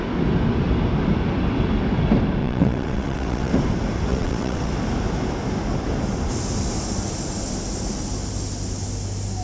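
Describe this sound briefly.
Steam-hauled train of the VR Hr1 ('Ukko-Pekka') locomotive No. 1009 rolling along with a steady rumble of wheels and carriages.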